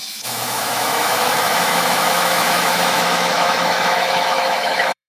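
Ground beef sizzling in a hot pan under a steady fan-like rushing with a low hum, which jumps in suddenly about half a second in and cuts off abruptly near the end.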